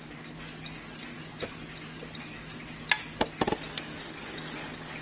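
Warmink mantel clock's pendulum movement ticking steadily, with a few sharper, louder clicks about three seconds in.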